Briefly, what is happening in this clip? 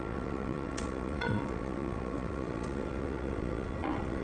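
Olive oil poured into an empty nonstick pot over a steady low hum.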